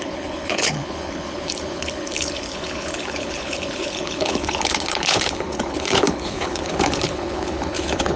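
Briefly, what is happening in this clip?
Cooking sounds at a wooden cutting board.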